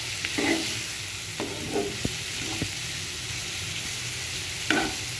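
A metal spatula stirring and scraping a masala of onions, tomatoes and spice powders around a nonstick kadai, with short scrapes over a steady sizzle of frying on a low flame.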